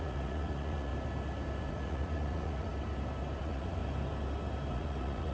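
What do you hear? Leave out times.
Helicopter in flight heard from inside the cabin: a loud, steady low rotor drone with a constant whine of several steady high tones above it.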